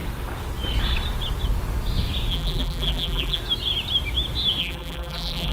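A songbird singing a quick run of short, high chirps, starting about half a second in and lasting about four seconds, over faint, steady outdoor background noise.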